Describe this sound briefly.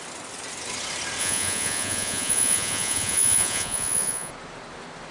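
A car driving past on the street.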